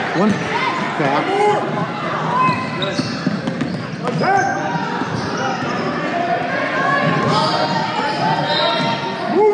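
Overlapping voices of spectators and players calling out in a gymnasium, with a basketball bouncing on the hardwood court a few times.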